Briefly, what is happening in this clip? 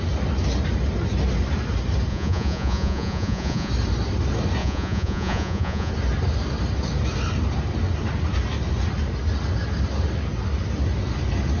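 CSX freight train of covered hopper cars rolling past close by: a steady low rumble of steel wheels on rail with a clickety-clack of the wheels over the rail joints.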